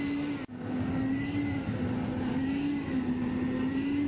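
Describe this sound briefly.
Electric poker-type concrete vibrator running with a loud steady hum, its pitch wavering slightly.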